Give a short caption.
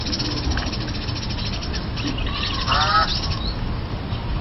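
Birds calling.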